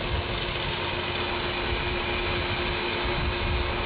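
Diesel-fired steam pressure cleaner running with its wand spraying: a steady rushing hiss with a thin high whine and a lower hum held through it. It cuts off abruptly near the end.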